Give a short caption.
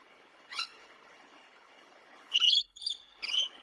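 Rainbow lorikeet giving short, high calls.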